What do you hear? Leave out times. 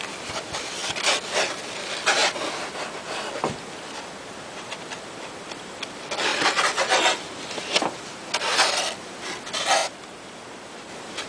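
Pages of a hardcover book being turned and handled by hand: paper rustling and rubbing in short, irregular bursts.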